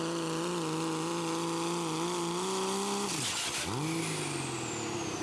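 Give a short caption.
Turbocharged diesel pickup pulling a sled at full throttle, its engine held at high, steady revs with a high turbo whistle over it.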